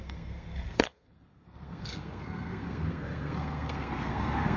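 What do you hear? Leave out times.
A motor running with a steady low hum.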